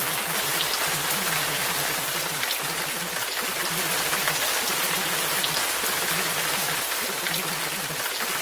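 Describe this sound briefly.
Steady rain: an even hiss with scattered faint drop ticks, over a faint low murmur. It is the masking track over buried subliminal affirmations.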